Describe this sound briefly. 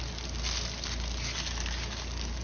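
Small clear plastic bags of diamond painting drills crinkling and rustling irregularly as they are handled, over a steady low hum.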